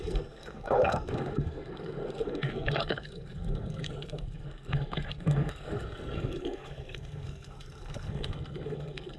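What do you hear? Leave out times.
Muffled water sound picked up by a camera held underwater while snorkelling: a steady gurgling wash with bubbles, broken by scattered clicks and knocks.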